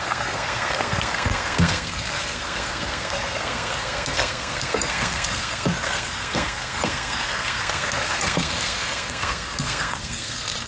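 Sliced chicken, black fungus and freshly added loofah chunks sizzling in a nonstick wok, with scattered clicks and scrapes of a spatula stirring them against the pan.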